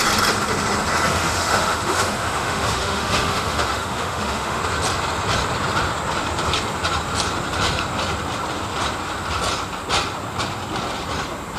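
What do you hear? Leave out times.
Tram running on rails.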